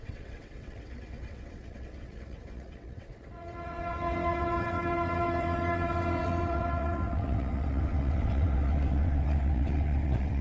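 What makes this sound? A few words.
freight train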